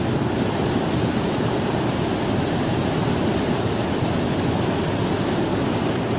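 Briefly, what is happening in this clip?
Water pouring over a low river weir: a steady, even rush of falling water.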